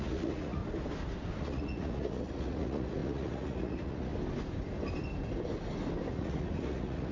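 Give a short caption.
Empty Norfolk Southern coal hopper cars rolling past close by: a steady loud rumble and rattle of the empty cars, with steel wheels clacking over rail joints and short wheel squeals now and then.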